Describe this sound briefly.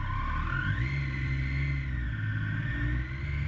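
Triumph sports motorcycle engine heard from on board, running steadily at low revs.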